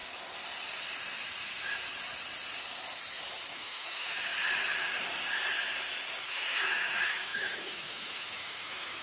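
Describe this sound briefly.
Sandblaster gun blasting sand against a steel chassis frame: a steady, continuous hiss of compressed air and abrasive that strips rust and old coating down to bare metal.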